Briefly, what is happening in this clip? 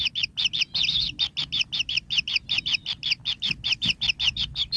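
White-throated kingfishers at their nest burrow chirping.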